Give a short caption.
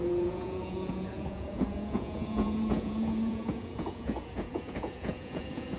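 British Rail Class 313 electric multiple unit pulling away, its traction motors whining up in pitch as it accelerates, over a dense clatter of wheels on rail joints.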